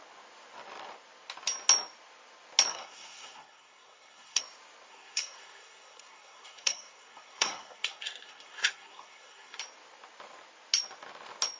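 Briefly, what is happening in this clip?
Two Beyblade metal-wheel spinning tops clashing as they spin in a plastic stadium.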